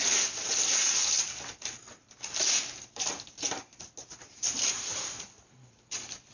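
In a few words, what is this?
wrapping paper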